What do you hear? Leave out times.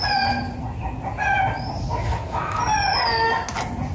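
Chickens clucking and calling.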